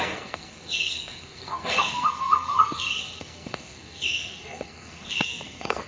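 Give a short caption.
A bird calling repeatedly in the background.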